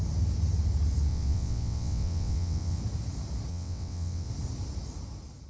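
Low, steady rumble of a vehicle engine running nearby, fading away over about six seconds and then cutting off.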